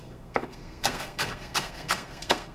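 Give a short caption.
Chef's knife chopping red onion on a wooden cutting board.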